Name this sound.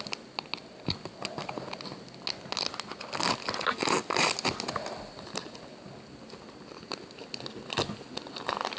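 foil wrapper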